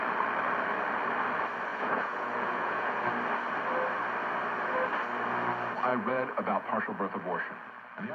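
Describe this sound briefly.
Hammarlund HQ-100A tube communications receiver hissing with static as it is tuned across the band.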